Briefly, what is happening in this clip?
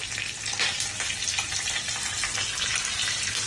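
A tadka of mustard seeds, white sesame seeds and chopped green chillies sizzling in hot oil in a small pan, a steady hiss with scattered pops and crackles as the seeds splutter.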